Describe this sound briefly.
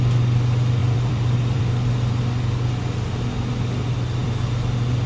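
Kawasaki Nippon Sharyo C751B metro train heard from inside the car, running at steady speed through the tunnel. Its traction motors and running gear make a loud, even, low drone.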